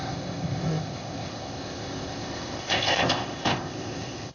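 Metal camp plates clanking together as the top plate is lifted off and set back over a stack of pancakes: a few sharp clanks about three seconds in, over a steady low rushing, cut off abruptly just before the end.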